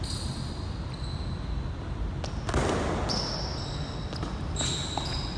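Sneakers squeaking on a gym floor in short chirps as two boxers move around while sparring. One sharp smack about two and a half seconds in, the loudest sound, echoes in the hall, over a steady low rumble.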